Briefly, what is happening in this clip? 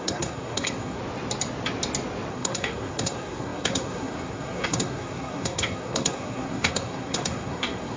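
Computer mouse clicking.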